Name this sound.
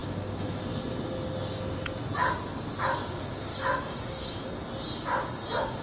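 dog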